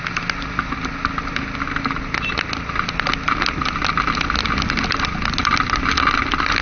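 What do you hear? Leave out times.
Heavy rain heard from a moving motorcycle: raindrops tap sharply and irregularly on the camera over a steady hiss of rain and wet road.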